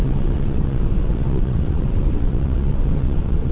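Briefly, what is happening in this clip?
A 2019 Ford Fiesta's 1.0 EcoBoost three-cylinder turbo petrol engine pulling steadily at road speed, blended with tyre and wind noise. The noise sits low and holds an even level with no gear changes or sudden events.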